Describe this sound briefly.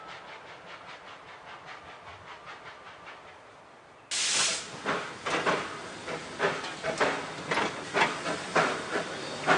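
Vale of Rheidol narrow-gauge 2-6-2T steam locomotives working a train up the grade.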